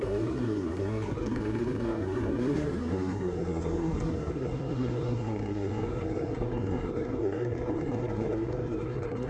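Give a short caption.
Yamaha Blaster ATV's two-stroke single-cylinder engine running at trail-riding speed, heard close up from the machine itself. Its pitch rises and falls several times as the throttle is opened and closed.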